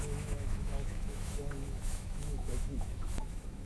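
Low steady rumble of wind on the microphone under faint, indistinct talk, with a sharp click right at the start and another about three and a half seconds in.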